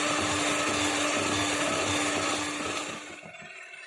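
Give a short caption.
Electric hand mixer running steadily, its beaters whisking thin, frothy cake batter in a plastic bowl, with a constant motor hum.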